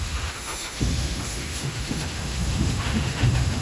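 Garden hose spray nozzle jetting water onto the vinyl floor of an emptied above-ground pool, a steady hiss, rinsing algae off the liner.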